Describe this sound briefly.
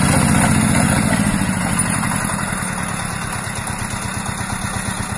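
Single-cylinder diesel engine of a 12-hp Rusich T-12 mini tractor running steadily as the tractor pushes snow with its front blade.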